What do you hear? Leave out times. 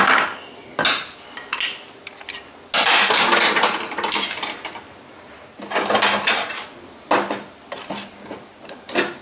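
Pliers and steel rods clinking and clattering against each other and a metal workbench as they are handled, in irregular bursts of sharp metallic clicks with short pauses between.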